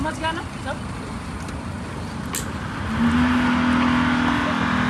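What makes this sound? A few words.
go-kart engine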